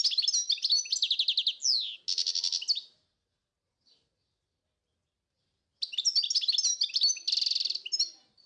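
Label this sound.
finch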